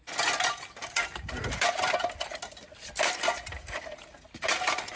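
Scrap metal being gathered up and shifted, clanking and clattering in an irregular run of knocks with a metallic ring, the loudest about one and a half, three and four and a half seconds in.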